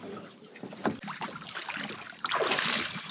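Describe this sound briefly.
Kayak on the water.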